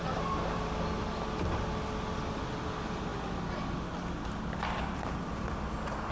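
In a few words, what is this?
vehicle engine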